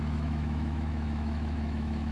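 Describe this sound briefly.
Dodge Ram Mega Cab pickup's engine started for the first time after a new starter was fitted.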